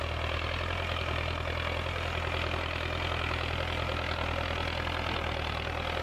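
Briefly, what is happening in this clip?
Belarus 1025 tractor's turbocharged four-cylinder diesel engine running steadily under load while pulling a tillage implement through the soil, a deep unbroken drone.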